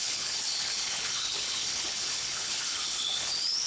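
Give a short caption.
Forest birds singing: many short whistled notes rising and falling, over a steady hiss.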